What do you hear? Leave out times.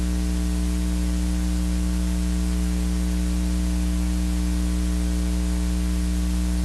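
Steady electrical hum with a faint hiss, unchanging throughout; no sound from the pictured scene.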